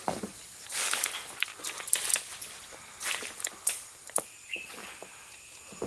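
Irregular rustling and crackling of dry leaves and twigs, with sharp snaps and a few soft thuds. A single bird chirp comes about four and a half seconds in.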